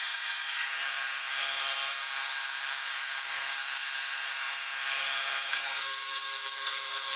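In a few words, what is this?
air compressor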